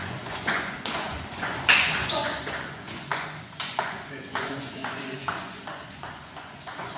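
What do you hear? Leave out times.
Table tennis ball clicking off rackets and the table in quick rallies.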